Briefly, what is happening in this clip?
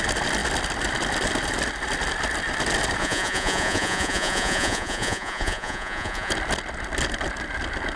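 RC car driving over gravel, heard from a camera mounted on its chassis: a loud, steady rough noise of tyres and rattling body, with a high whine from the car's motor and drivetrain.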